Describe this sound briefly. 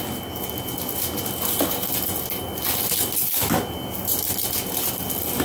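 Plastic parts and the ribbed hose of a Kärcher WD1 wet and dry vacuum being handled and fitted together by hand.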